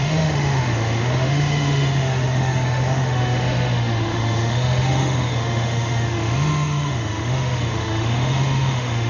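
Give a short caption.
Stihl MS 661 two-stroke chainsaw cutting into a poplar trunk at high revs, its engine pitch sagging as the chain bites and picking up again as it frees.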